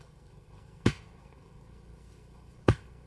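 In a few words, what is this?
chopping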